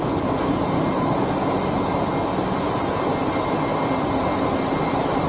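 Steady whir of a Siemens Vectron (class 111Ed) electric locomotive's cooling fans and traction equipment as it creeps slowly forward hauling a train of loaded coal wagons.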